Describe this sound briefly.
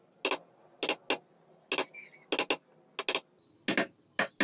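Sharp taps of a carving chisel being driven into mahogany to cut the relief.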